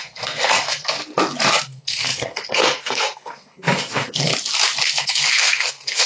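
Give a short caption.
Packaging of a hockey card box being torn open and a foil card pack handled: irregular crinkling and tearing.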